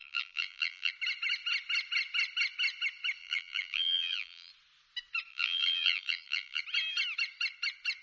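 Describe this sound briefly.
Recorded hawk calls played to scare off other birds.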